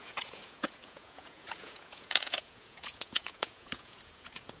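Dog chewing raw grouse parts, bones included: a string of irregular crunches and sharp clicks.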